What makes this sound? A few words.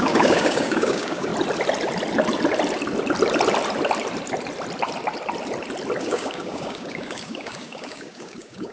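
aquarium water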